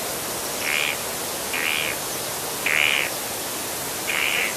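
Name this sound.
wind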